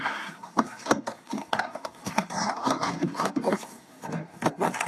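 Irregular clicks, taps and rustling from hands pushing in and tugging on the plastic wiring connectors of a car's charge port controller.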